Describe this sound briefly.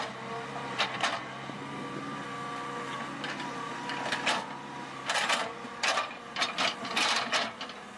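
Hitachi EX120 hydraulic excavator's diesel engine running under load while digging, a steady drone with a whine that wavers in pitch as the hydraulics work.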